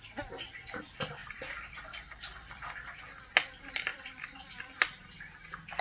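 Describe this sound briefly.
Cat eating dry kibble from a plastic bowl: quiet, irregular crunches and clicks of food against the bowl, with a few sharper ones after the midpoint.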